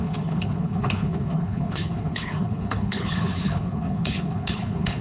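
A metal spoon clinking and scraping against a stainless steel pot as spaghetti sauce is scraped out of a pouch and stirred: a run of short, irregular clicks and scrapes over a steady low hum.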